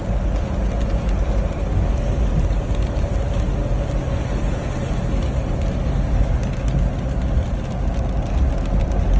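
Car driving, with a steady low rumble of road and engine noise.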